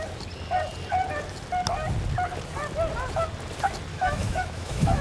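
Beagles baying on a rabbit track: quick, short, honking calls several times a second, from more than one hound, overlapping at slightly different pitches.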